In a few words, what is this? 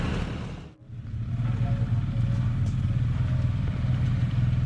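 ATV engine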